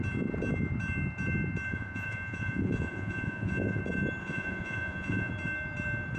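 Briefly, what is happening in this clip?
Grade-crossing warning bell ringing steadily.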